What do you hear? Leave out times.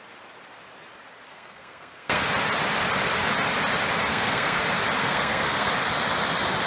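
Rushing water from river rapids and a low waterfall: a steady, even roar.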